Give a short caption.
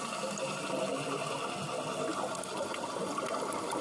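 Underwater sound of scuba divers breathing through their regulators: a steady bubbling hiss from the exhaled bubbles, with scattered sharp clicks.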